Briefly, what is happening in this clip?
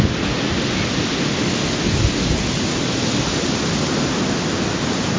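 Ocean surf: waves breaking and washing up the beach in a steady rush, with wind buffeting the microphone in low, gusty rumbles.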